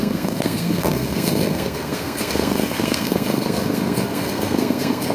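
Domestic cat purring faintly and steadily close to the microphone, with two soft clicks about half a second in.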